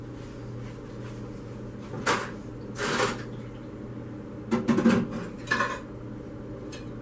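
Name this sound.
dishes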